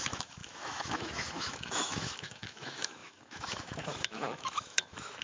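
Water splashing irregularly as a swimmer kicks and paddles on a foam float, with his hard breathing close to the microphone.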